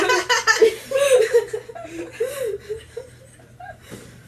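Boys laughing, loudest in the first second or so and dying away over the next three seconds.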